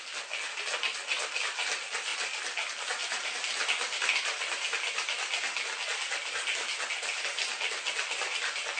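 Ice cubes rattling rapidly and steadily inside a copper cocktail shaker being shaken hard, with a spring coil in with the ice to whip the egg-white mix into foam.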